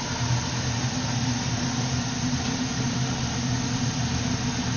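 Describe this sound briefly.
Burnham ES2 gas boiler equipment running.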